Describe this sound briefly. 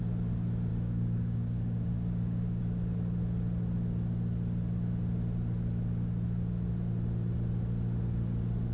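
The twin piston engines of a Cessna 310 droning steadily in the cockpit on final approach, gear down.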